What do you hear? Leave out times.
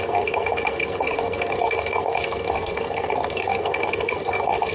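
Keurig K-Duo brewing a single-serve K-cup.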